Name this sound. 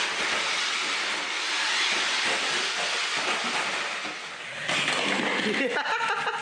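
RC truck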